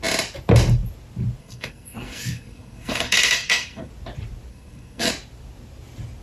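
Handling noises of a large paper label roll being moved and set down on a tabletop: a dull thump about half a second in, then a scraping, rustling stretch around three seconds in, and a shorter one near five and a half.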